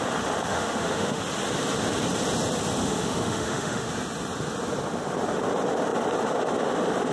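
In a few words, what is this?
ocean waves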